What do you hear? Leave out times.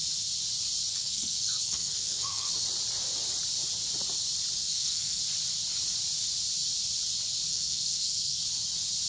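Steady, high-pitched drone of a forest insect chorus, unbroken throughout.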